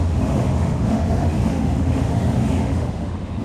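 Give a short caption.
Shanghai Metro Line 4 train running, heard inside the passenger carriage.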